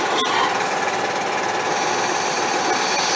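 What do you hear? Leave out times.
John Deere 6155R tractor's diesel engine idling steadily, with a couple of faint metallic knocks.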